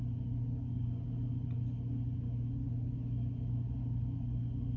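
Steady low hum that keeps an even level, with no other clear sound over it.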